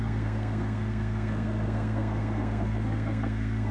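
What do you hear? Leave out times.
Komatsu PC35MR-2 mini excavator's diesel engine running steadily while the operator works the hydraulics, pressing the bucket down to lift the tracks off the ground.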